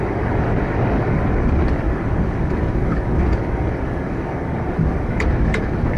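Steady road and engine noise of a vehicle driving, picked up inside the cab by a dashcam's microphone, with two sharp clicks about a third of a second apart near the end.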